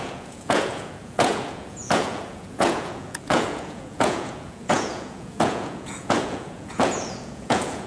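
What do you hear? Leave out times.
Marching footsteps of a squad stamping in unison on hard pavement.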